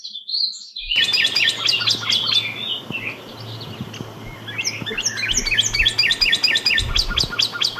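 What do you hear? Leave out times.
Canary singing.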